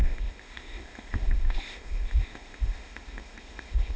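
Flowing river water with irregular low rumbling thumps on the microphone and a few faint scattered ticks.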